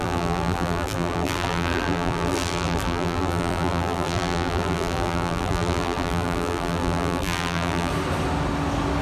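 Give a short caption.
Steady machine hum of an Amada HG1003 ATC press brake running between bends while a part is set against the back gauge.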